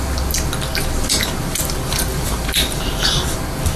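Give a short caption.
A young child chewing banh xeo, a crisp Vietnamese crepe, with irregular small mouth clicks and smacks.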